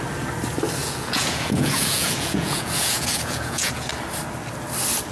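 Steel personnel door being opened and walked through: a few sharp clicks and knocks from the latch and door, the loudest a little under two seconds in.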